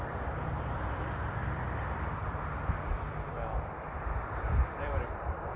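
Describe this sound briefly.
Steady outdoor rushing noise with a heavy low rumble and a few dull thumps, with faint distant voices underneath.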